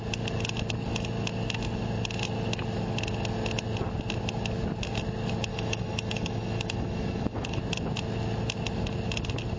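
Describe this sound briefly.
MasterCraft ski boat's inboard engine running steadily at towing speed, with water and wind noise from the boat moving fast through the wake.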